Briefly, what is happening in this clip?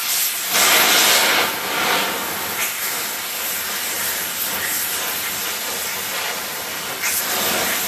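Gas torch flame hissing steadily as it heats a metal part so it expands enough to slide on. Louder bursts come now and then.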